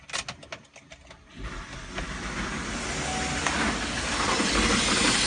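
A few handling clicks, then about a second and a half in the 2009 GMC Yukon Hybrid's 6.0-litre V8 starts and runs, growing steadily louder. It is running rough with a misfire on cylinder 7, which the owner puts down to a failed active fuel management lifter.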